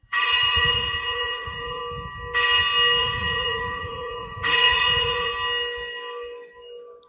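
Consecration bell struck three times about two seconds apart, each strike ringing and fading, marking the elevation of the host after the words of consecration.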